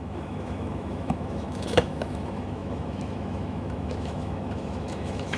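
Cardboard box being opened by hand, its flaps and tabs rustling and scraping, with a sharp snap about one and a half seconds in and a couple of fainter clicks.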